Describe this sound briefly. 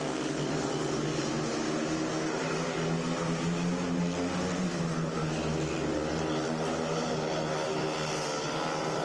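Several 500cc single-cylinder methanol-burning speedway motorcycles racing, loud, their engine note rising and falling with the throttle through the bends.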